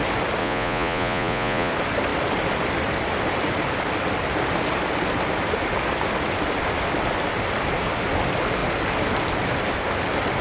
Farmland irrigation waterways, The sound of water
Zoom H2n MS + XY
Taitung City, 東51鄉道